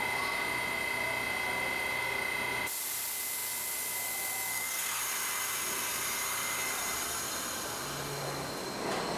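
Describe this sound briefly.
R68 subway train at a station platform.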